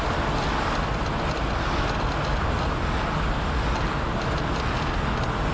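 Car driving along a street: steady engine and road noise heard from inside the cabin.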